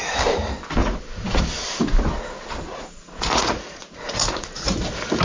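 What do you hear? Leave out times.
Household junk and furniture being handled and thrown out: repeated knocks, thuds and bangs with stretches of scraping and rummaging.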